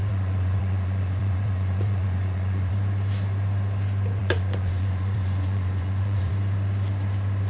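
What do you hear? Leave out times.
Steady low mechanical hum, like a kitchen fan or refrigeration unit, with a few light clicks and knocks of a knife and utensils on a wooden cutting board.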